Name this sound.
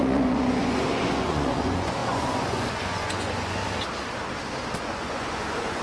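traffic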